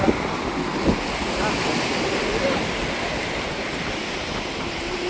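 Surf washing onto a sandy beach with steady wind on the microphone, and one brief knock about half a second in.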